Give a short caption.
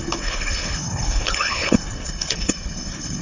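Insects droning steadily at a high pitch.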